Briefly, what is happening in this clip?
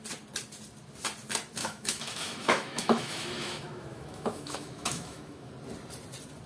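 A deck of tarot cards being shuffled by hand: quick, irregular clicks and slaps of cards against each other.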